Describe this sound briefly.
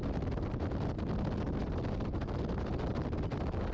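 Steady wind rush on the microphone of a motorcycle riding at highway speed, with the bike's engine and road noise underneath.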